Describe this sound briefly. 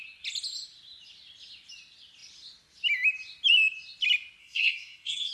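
American robin singing.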